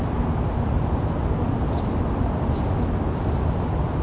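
Low, steady rumble of wind on the microphone of a crashed drone's camera lying in grass, with a thin steady high tone and a few faint high chirps about two to four seconds in.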